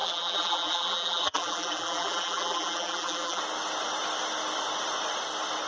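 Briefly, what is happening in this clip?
Porter-Cable 7518 router motor running steadily at full speed on a CNC router while its engraving bit cuts a design into fibreboard: an even, loud whine over the cutting noise.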